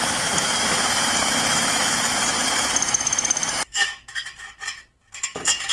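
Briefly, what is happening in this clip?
Electric drill running in two long bursts, boring into steel tube for the frame's screws.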